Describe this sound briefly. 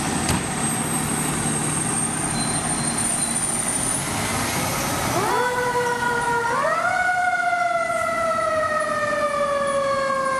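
Fire apparatus sirens as a ladder truck, a pumper engine and an ambulance pull out on an emergency response.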